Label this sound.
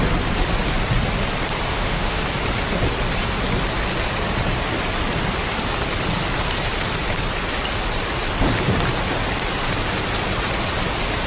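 rain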